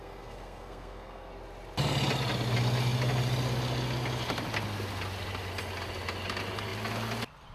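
Assault amphibious vehicle's diesel engine running hard, with clicks and splashing, as the tracked vehicle drives out of the water and up the beach. This loud stretch starts suddenly about one and a half seconds in and stops suddenly near the end. Before and after it, a quieter vehicle engine runs steadily.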